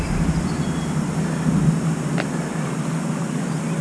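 Electric RC Tiger Moth biplane's motor and propeller droning faintly and steadily from a distance, with a low wind rumble on the microphone that dies away in the first couple of seconds.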